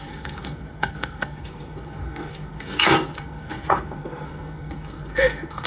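Chopsticks and bowls clinking at a dinner table: scattered light clicks and knocks, the loudest a sharp clatter about three seconds in.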